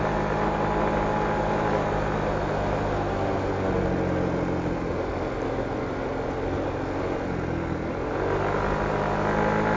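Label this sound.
scooter engine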